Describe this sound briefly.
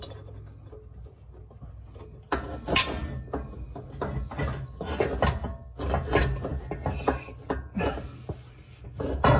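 Irregular metal clinks, knocks and scrapes of hand tools on steel parts, some briefly ringing, as a nut bound on an exhaust downpipe stud is worked loose.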